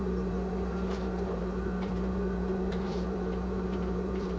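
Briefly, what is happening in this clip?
Sewing machine running at a steady speed, stitching a topstitch seam along a zipper channel.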